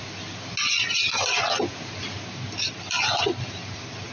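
Metal spatula stirring and scraping minced mutton and spices around the inside of a pressure cooker pot, in a few separate scraping strokes about two seconds apart.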